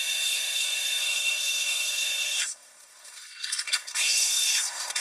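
Campbell Hausfeld electric pressure washer's universal motor and pump whining while the trigger is held, its pitch rising as it spins up. It cuts out a little after halfway when the trigger is let go, the auto stop shutting off the pump, then starts up again twice in quick succession.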